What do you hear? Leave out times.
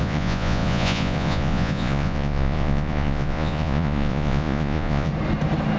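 Inside a Scania L113CRL single-decker bus on the move: the rear-mounted six-cylinder diesel running under way, with steady road noise.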